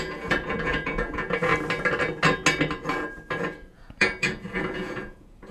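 Steel parts of a press frame clanking and clinking as they are picked up and handled, a run of knocks with short metallic ringing.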